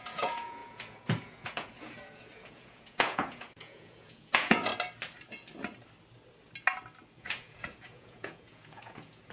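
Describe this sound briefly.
Cookware and kitchen utensils knocking and clinking: a metal pot and a knife handled while cauliflower is cut and broken into the pot, with irregular sharp knocks throughout.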